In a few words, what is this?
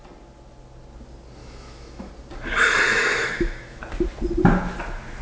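bottle burst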